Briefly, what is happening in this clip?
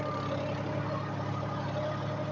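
John Deere 5050 D tractor's diesel engine running steadily under load while pulling a two-mouldboard plough, heard close up from the driver's seat.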